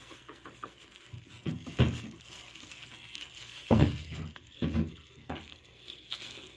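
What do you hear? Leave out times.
Thin plastic takeout bag rustling and crinkling as a hand reaches in among pieces of fried chicken.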